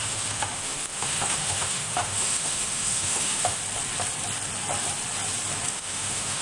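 Beaten eggs sizzling in hot oil in a pan, stirred quickly with a spatula that scrapes and taps against the pan in short irregular strokes over a steady frying hiss.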